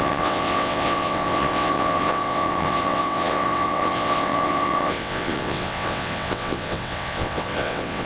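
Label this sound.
motor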